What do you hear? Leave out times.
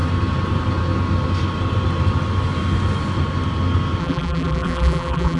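Model railroad grain hopper cars rolling steadily over a plate-girder bridge: a continuous low rumble of wheels on the track with a steady high whine above it and a few faint clicks.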